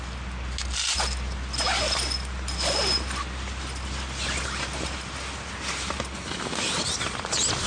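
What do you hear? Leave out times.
Plastic and nylon rustling and crinkling in irregular bursts as a sleeping bag, pillow and their stuff sacks are handled and unpacked.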